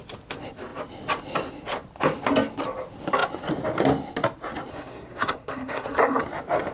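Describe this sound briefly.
Hands working battery cells and stiff plastic sheeting into a tight-fitting battery case: irregular rubbing, scraping and small clicks and knocks.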